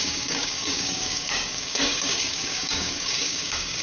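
Onions, tomatoes, mint and coriander sizzling in hot oil and butter in a metal pressure cooker, being sautéed until their raw smell goes. A slotted metal spatula stirs them, scraping and knocking against the pot every half second to a second.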